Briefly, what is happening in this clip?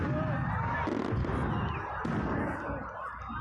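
Aerial fireworks shells bursting in a string of sharp bangs.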